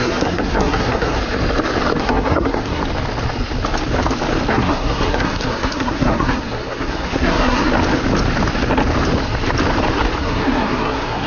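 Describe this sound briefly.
Wind buffeting the microphone of an e-mountain bike rider on a trail descent, with tyres running over dirt and rock and the bike rattling and knocking throughout.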